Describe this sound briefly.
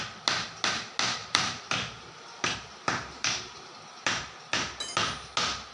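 A hammer knocking on the housing of a 2 HP single-phase clutch motor while it is being taken apart.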